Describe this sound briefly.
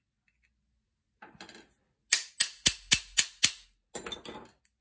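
Small hammer tapping a brass drift to drive a tight, nearly interference-fit part out of a Yildiz 20-bore shotgun's aluminium-alloy action.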